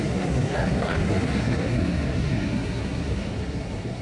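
Wind buffeting the phone microphone: a steady, uneven low rumble, with faint voices briefly about a second in.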